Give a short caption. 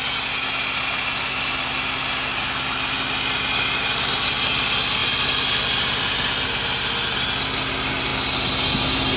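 Semi-truck diesel engine idling steadily.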